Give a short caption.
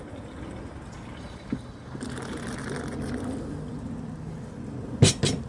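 Liquid poured into a kerosene pressure stove.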